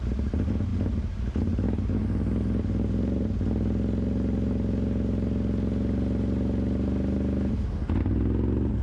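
ATV engine running at a steady speed, then revved up and down in quick blips near the end.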